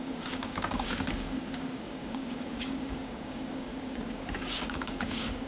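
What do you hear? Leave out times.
Computer keyboard typing: keys clicking in short, irregular runs as code is entered, over a faint steady low hum.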